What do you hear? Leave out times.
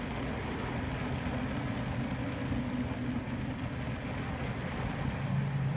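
230 hp jet boat engine running at speed over the rush of water and wind past the hull.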